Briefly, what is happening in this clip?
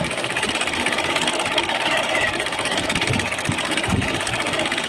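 Small motorcycle engine running steadily with a rapid, even chug.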